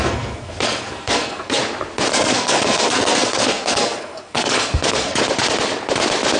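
Gunfire: a loud shot at the very start, a few single shots, then long bursts of rapid automatic rifle fire from about two seconds in, broken by a short pause about four seconds in.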